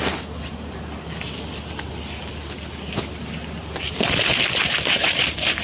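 Large singara catfish thrashing on bare sand: about four seconds in, a loud burst of rapid slaps of its body and tail against the ground, lasting about a second and a half.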